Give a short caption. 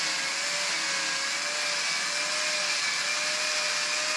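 Handheld electric fabric cutter's motor running in four long bursts as it cuts through stretch lycra, each run spinning up to a steady whine and winding down, with short pauses between.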